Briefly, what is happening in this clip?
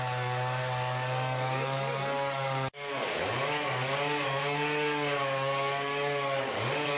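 Two-stroke chainsaw ripping lengthwise through a large log.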